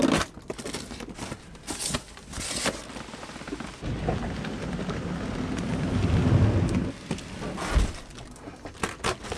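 A cardboard box being cut open and unpacked: sharp crackles and rips of packing tape and cardboard, then a stretch of plastic wrapping rustling and crinkling, and a low thump about eight seconds in as the packing is handled.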